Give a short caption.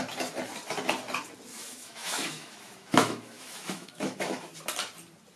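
Paper-and-cardboard ground chakra fireworks clattering and scraping as they are picked up by hand and packed into a cardboard box, a busy run of irregular taps and rustles.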